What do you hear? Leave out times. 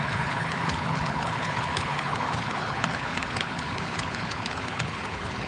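HO scale model freight train rolling on the layout's track: a steady low running hum with many small, irregular wheel clicks over the rail joints, slowly fading.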